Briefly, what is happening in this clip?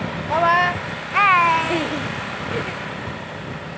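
High voices speaking and calling out in short gliding phrases, over a steady low background rumble.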